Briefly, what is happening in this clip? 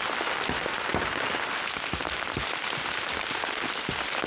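Heavy rain pouring down, a dense patter with many sharp individual drop hits close by; its sound shifts a few times as the scene changes.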